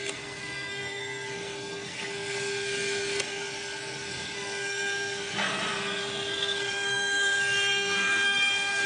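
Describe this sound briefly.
CNC router spindle running at a steady pitch while its bit drills a row of holes into an acrylic sheet, the cutting noise rising and falling as the bit plunges and moves on.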